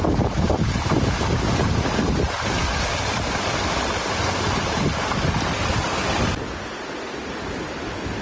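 Small waterfall splashing down a mossy rock chute into a pool, a loud steady rush. About two-thirds of the way through it cuts to a quieter steady outdoor noise.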